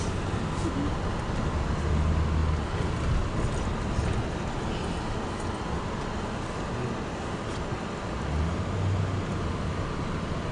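Car driving on a snow-covered road, heard from inside the cabin: steady road and tyre noise with a low engine hum that swells now and then.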